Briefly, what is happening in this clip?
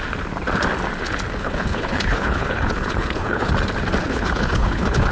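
Mountain bike riding down a rough dirt downhill trail: wind buffeting the camera microphone over the rumble of tyres on dirt, with scattered knocks and rattles from the bike over bumps.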